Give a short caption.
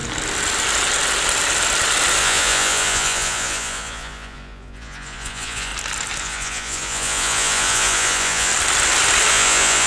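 Sea waves washing on a shore.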